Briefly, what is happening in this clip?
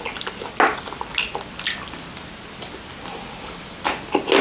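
A person eating spicy smashed fried chicken up close: chewing and lip-smacking, with many short, irregular mouth clicks.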